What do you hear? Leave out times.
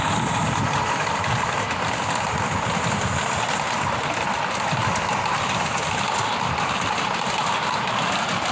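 Miniature steam train passing.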